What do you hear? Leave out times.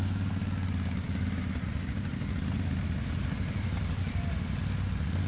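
ATV engine running under way off-road, its pitch rising and falling as the throttle changes.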